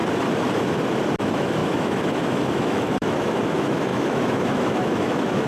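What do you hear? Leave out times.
Steady rush of heavy white water from the Låtefossen twin waterfall, which falls 165 metres.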